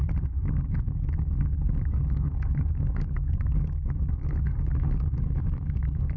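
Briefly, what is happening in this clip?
Vehicle driving on a gravel dirt road, heard from a camera on its front bumper: a steady, loud low rumble of tyres and wind on the microphone, with a constant patter of small gravel clicks.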